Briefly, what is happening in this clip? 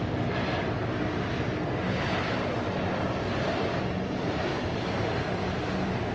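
Airbus A321-231's IAE V2500 turbofan engines running as the airliner rolls out along the runway after landing.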